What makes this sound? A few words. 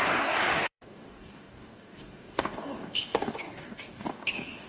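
tennis rally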